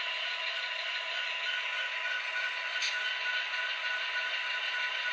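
Model Union Pacific SD70ACe and SD60M locomotives' Tsunami sound decoders playing a diesel locomotive engine sound through small onboard speakers. The sound runs steadily, thin and without deep bass, with a brief high chirp about three seconds in.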